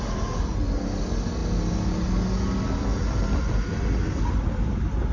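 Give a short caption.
Pagani supercar's Mercedes-AMG V12 heard from inside the cabin while driving.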